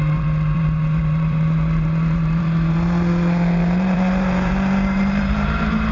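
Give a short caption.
Motorcycle engine heard from an onboard camera, running on track over steady wind rush.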